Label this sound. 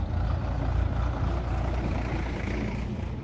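tractor engine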